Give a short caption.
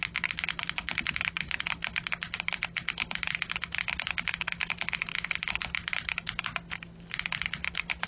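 Fast, continuous typing on a Nemo67 mechanical keyboard built with Neon switches, a polycarbonate (PC) plate, full foam and XMI 2551 keycaps: a dense run of key clacks.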